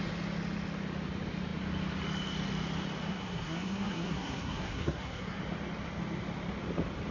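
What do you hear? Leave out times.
Steady engine hum with wind and road noise from a vehicle on the move, and a few brief whooshes along the way.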